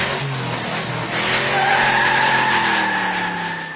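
Racing sedans' engines running, their pitch falling slowly, with a long tyre squeal coming in about one and a half seconds in as the cars corner. The sound fades near the end.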